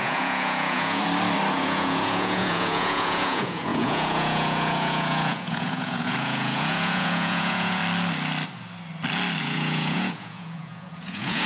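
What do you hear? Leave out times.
Monster truck engine running loud and steady.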